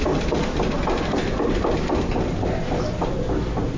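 Quick footsteps on a hard floor, about four steps a second, over a steady low rumble; the steps thin out after a couple of seconds.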